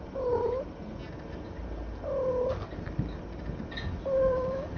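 A kitten meowing faintly: three short meows about two seconds apart.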